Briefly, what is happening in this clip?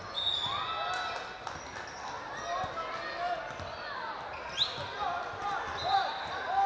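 Basketball game in a large gymnasium: basketballs bouncing on the hardwood court amid the indistinct chatter and calls of players and spectators, echoing in the hall, with a few short high-pitched squeaks.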